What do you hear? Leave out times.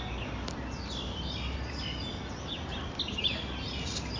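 Small birds chirping, many short high calls throughout, over a steady outdoor background hiss.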